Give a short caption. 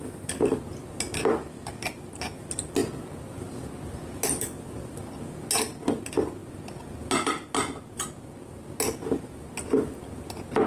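Metal cutlery clinking and tapping against dishes: about fifteen sharp clinks at irregular intervals.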